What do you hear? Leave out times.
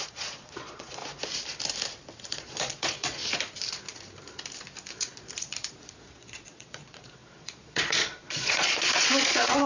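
Scissors snipping along the paper wrapping of a rolled parcel, with small clicks and rustles.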